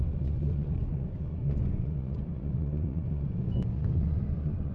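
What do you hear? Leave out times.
Cabin noise of a BMW E38 7 Series diesel cruising at about 100 km/h: a steady low road and engine rumble.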